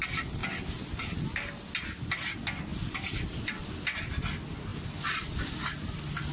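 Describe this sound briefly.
Long-handled metal spatula scraping and clinking against a wok in quick, irregular strokes as char koay teow with bean sprouts and prawns is stir-fried, the food sizzling underneath.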